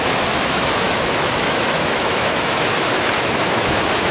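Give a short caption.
Pacific Ocean surf breaking and churning against rocks at the foot of a cliff.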